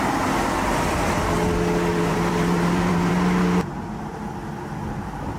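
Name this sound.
sports car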